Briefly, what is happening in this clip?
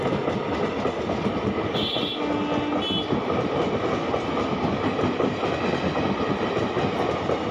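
Indian Railways express train behind an electric locomotive.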